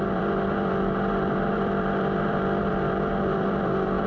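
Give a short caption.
Motorcycle engine running at a steady cruising speed.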